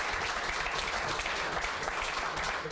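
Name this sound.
applause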